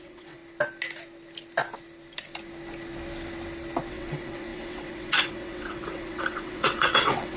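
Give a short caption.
Glass jam jars with metal twist-off lids being handled on a wooden table: scattered clinks and knocks as jars are set down and lids are put on and tightened.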